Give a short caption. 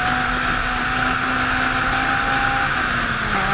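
Engine under hard driving.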